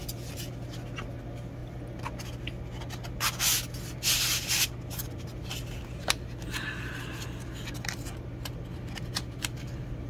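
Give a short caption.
Small cardboard box being handled and opened by hand: soft rustling and light taps.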